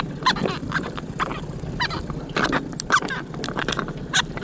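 Choppy lake water slapping and splashing against the aluminum hull of a jon boat in a string of short, irregular knocks, the loudest about three seconds in.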